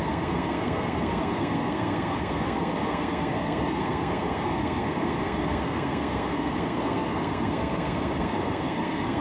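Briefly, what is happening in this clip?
Steady, even rushing noise inside a car's cabin while the car sits stopped in traffic.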